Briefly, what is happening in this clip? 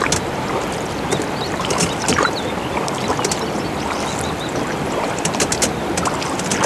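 Kayak paddle strokes in calm water.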